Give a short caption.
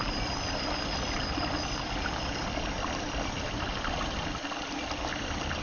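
Steady babble of a small woodland stream.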